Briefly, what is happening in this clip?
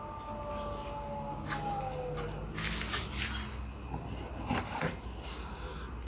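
Crickets chirring steadily, with a few sharp knocks and rubbing from a plastic bin lid being handled and lifted.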